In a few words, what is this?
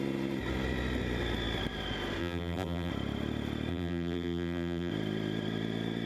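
motorcycle exhaust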